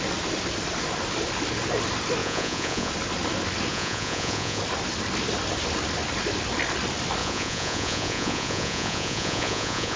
Deep Lock Quarry - Lock 28
Recorded at Deep Lock Quarry, specifically Lock 28, the deepest lock in the Ohio Erie Canal. This part of the canal now rarely fills, but some water does flow in, which you will hear throughout the recording. There is also a historic quarry on the site. Millstones from the historic Shumacher Mill, the predecessor of Quaker Oats, can be found onsite, along with other interesting quarry castoffs and remnants of the quarry itself. Reputed to be haunted, this place is heavily forested and has always struck me as melancholy. It is an important nesting site for songbirds, including the vulnerable cerulean warbler. The Lock is located in Cuyahoga National Park and can be accessed via the Deep Lock Quarry parking lot or via the Ohio Erie Canal Towpath Trail. You can hear the sound of bikers and walkers on the trail.